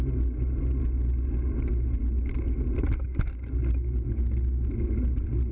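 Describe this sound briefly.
Steady low rumble of wind and road vibration picked up by a bicycle-mounted camera while riding over paved streets, with a few faint clicks.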